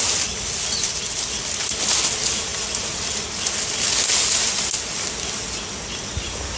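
Rustling of vines and dry twigs as a hand pushes through tangled undergrowth, with a few sharp snaps, the loudest about five seconds in.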